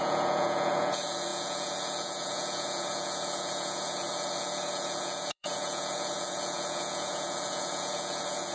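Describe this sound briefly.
Steady machine hum with a haze of air noise while an electrostatic powder-coating gun sprays powder onto a hanging steel bar.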